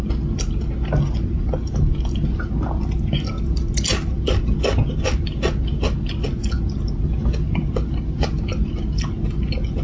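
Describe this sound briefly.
A person chewing food, with many small crunches and clicks scattered throughout over a steady low hum.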